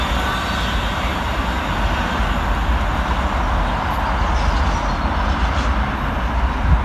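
Container freight train's wagons rolling away down the line, a steady rumbling noise as the tail of the train recedes.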